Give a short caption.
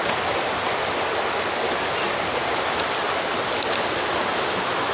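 Steady outdoor rushing hiss.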